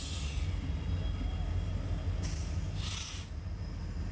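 Diesel freight locomotive passing close by: a loud, steady low engine rumble, with short bursts of hiss at the start and again about two and a half seconds in.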